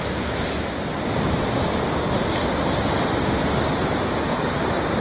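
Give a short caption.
Steady beach ambience: surf washing continuously, with wind on the microphone.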